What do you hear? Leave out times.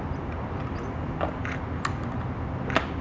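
Scattered sharp metallic clicks and clacks of AK-103 rifle parts being handled and fitted together.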